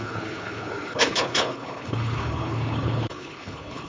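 Drill press motor running while a twist drill bit cuts into a steel axle shaft beside its welded crack, with a few sharp metallic strokes about a second in. A louder low hum comes in about two seconds in and cuts off suddenly a little after three seconds.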